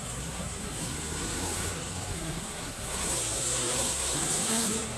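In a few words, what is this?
traffic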